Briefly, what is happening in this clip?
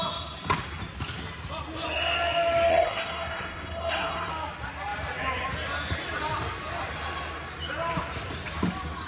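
Echoing sports-hall ambience of indoor volleyball on hardwood courts: many voices and shouts, volleyballs being struck and bouncing on the floor as sharp knocks, and short high-pitched squeaks scattered throughout.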